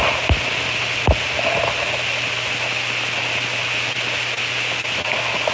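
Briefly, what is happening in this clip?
Steady low hiss and hum of background noise.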